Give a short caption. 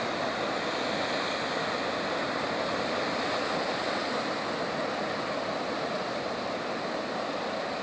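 Sea surf breaking and washing around coastal rocks.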